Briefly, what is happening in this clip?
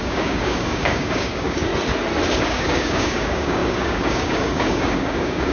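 New York City subway R62A train on the 1 line pulling into the station, with a steady rumble of wheels on rail.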